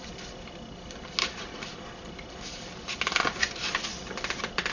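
Pages of a paper booklet being handled and flipped: a faint single tap about one and a half seconds in, then a run of papery rustles from about three seconds in.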